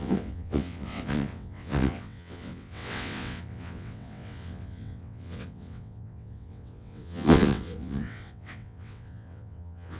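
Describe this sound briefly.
Cardboard boxes being shifted and set down at a pickup truck's tailgate.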